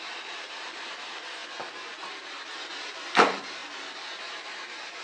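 A single loud thump about three and a half seconds in, over a steady hiss, with two faint clicks shortly before it.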